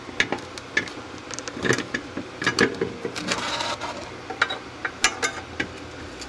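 Flat-blade screwdriver prying and scraping at the cut seam of a steel pancake-style refrigeration compressor shell: a quick irregular run of sharp metallic clicks and scrapes. The shell does not part, the seam perhaps not yet cut all the way around.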